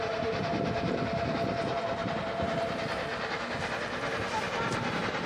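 Steam locomotive approaching and running steadily, a noisy rumble with irregular low knocks. A single steady whistle note runs through the first half and stops.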